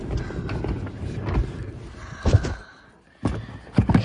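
Rustling handling noise, then a few sharp plastic knocks as the lid of a plastic dog-food storage bin is opened. The loudest knock comes about three and a half seconds in.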